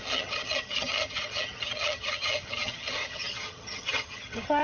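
Bow saw cutting through a log with quick, even rasping back-and-forth strokes, which die away a little after three seconds in.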